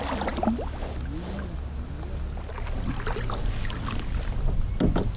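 Steady low wind rumble on the microphone aboard a fishing kayak on open water. About four and a half seconds in come two sharp knocks close together, the loudest sounds, as something strikes the kayak.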